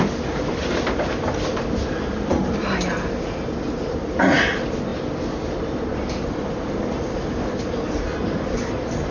cologne, tram - Köln, tram
Tram ride from station Eifelstrasse to station Rudolfplatz. Tram changes to subway after 2 station.
recorded july 4th, 2008.
project: "hasenbrot - a private sound diary"